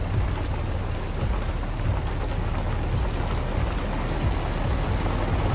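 Steady rain falling in a downpour: an even hiss with scattered faint drop ticks.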